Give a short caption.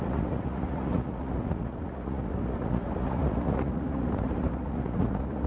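A vehicle's engine runs on a rough dirt track, heard from inside the cabin.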